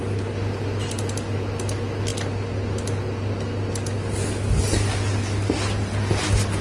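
Light finger taps and clicks entering a login code on a touchscreen clock-in terminal's number keypad, over a steady low electrical hum. A few soft knocks follow in the last few seconds.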